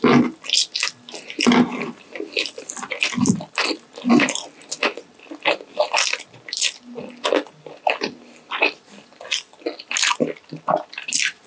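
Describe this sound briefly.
A person biting into and chewing sweet and sour chicken legs, close to the microphone.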